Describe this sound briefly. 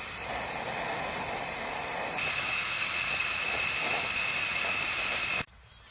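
Portable butane camping stove burner hissing steadily under a stainless gooseneck kettle as the water heats.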